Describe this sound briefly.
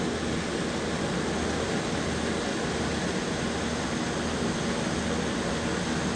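Nearby aircraft engines running steadily.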